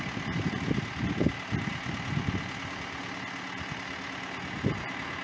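Heavy vehicle engine idling steadily, with a faint high steady tone over it and a few low knocks in the first couple of seconds and once near the five-second mark.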